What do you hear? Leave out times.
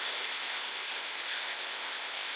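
Rain falling on a car, heard from inside it as a steady, even hiss.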